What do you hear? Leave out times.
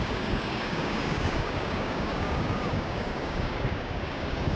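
Whitewater rapid rushing and churning around an inflatable raft, with wind buffeting the microphone.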